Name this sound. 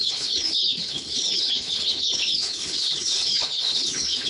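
chick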